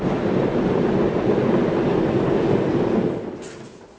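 Loud, steady rushing rumble of a passing train, starting suddenly and fading out near the end.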